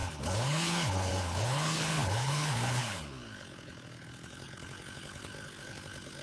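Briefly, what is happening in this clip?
Chainsaw cutting into an ash trunk to fell it.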